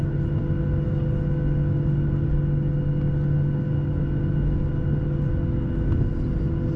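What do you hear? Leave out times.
Cabin noise inside a Boeing 737-800 over the wing while it taxis after landing: a steady drone from the engines and cabin air, with several held tones.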